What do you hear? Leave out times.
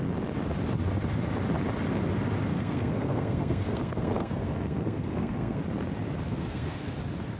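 Wind buffeting the microphone and waves washing around a small boat on open sea, with a steady low rumble underneath.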